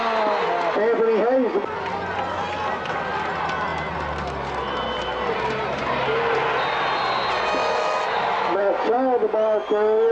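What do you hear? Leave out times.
Spectators in the stands of a football game talking and calling out all at once, with a few louder shouts standing out.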